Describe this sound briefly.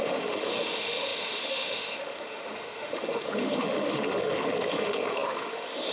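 Scuba diver breathing through a regulator underwater: a short high hiss of each inhale alternates with a louder, lower rush of exhaled bubbles, five or six breaths in a slow, regular rhythm.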